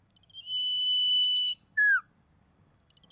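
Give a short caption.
Male common iora (cipoh) calling to a female.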